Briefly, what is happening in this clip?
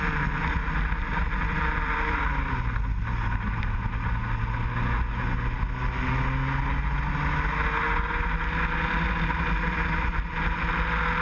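Racing kart engine running hard, heard from on board the kart. Its revs drop and climb again several times as it slows for corners and accelerates out.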